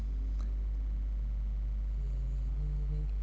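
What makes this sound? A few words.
hum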